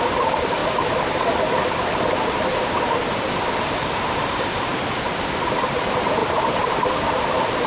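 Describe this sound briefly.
Scuba diver breathing through a regulator underwater.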